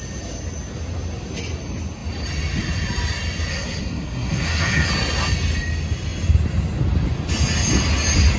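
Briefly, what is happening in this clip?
Freight train of loaded petroleum tank cars rolling past at speed, with a steady rumble of wheels on rail.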